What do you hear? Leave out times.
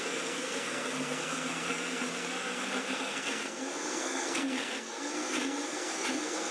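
High-powered countertop blender switched on and running on a thick mixture of coconut milk, coconut oil and honey, loud and steady, its motor pitch wavering as a tamper pushes the mixture down into the blades.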